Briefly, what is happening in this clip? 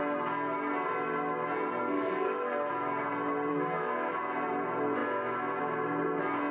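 Several church bells in a brick church tower ringing together, a continuous overlapping peal of strikes with long, humming tones.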